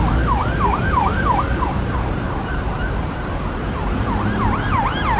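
A siren yelping: a quick up-and-down wail repeating about three times a second. It fades in the middle and comes back stronger near the end, over a low steady rumble.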